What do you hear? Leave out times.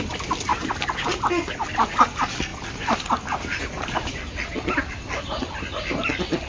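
A flock of chickens, hens and roosters, clucking: many short, overlapping calls.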